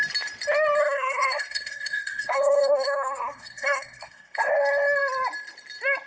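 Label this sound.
dog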